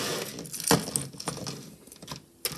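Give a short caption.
Metal bead necklaces and chains jangling and clinking as they are picked through by hand, with a few sharp clicks.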